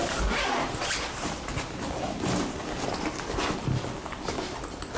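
Soft handling noises: a few footsteps and the rustling and light clicks of a fabric shoulder bag being handled and opened, with a short, louder rustle near the end.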